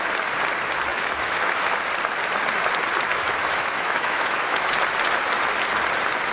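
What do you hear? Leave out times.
Audience applauding.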